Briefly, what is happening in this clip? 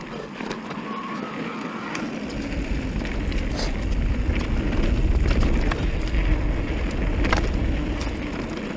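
Mountain bike descending a dirt singletrack at speed: wind rumbling over the action camera's microphone, tyre noise on dirt, and the bike rattling and clacking over bumps.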